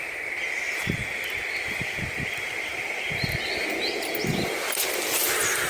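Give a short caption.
Outdoor pond-side ambience: a steady high-pitched drone.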